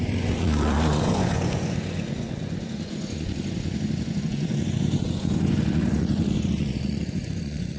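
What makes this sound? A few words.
lawn mower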